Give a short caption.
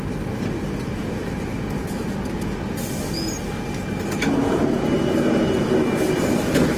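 Steady cabin hum inside a 200 series Shinkansen car standing at a station, with its onboard equipment running as a low rumble and a few constant tones.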